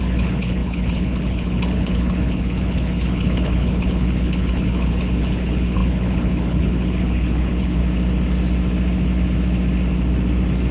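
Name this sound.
truck engine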